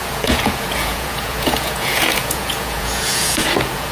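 Bottles being handled and set down on a tray: a plastic squeeze bottle and a small glass hot-sauce bottle. A sharp knock comes about half a second in, a fainter one in the middle, and two quick knocks near the end.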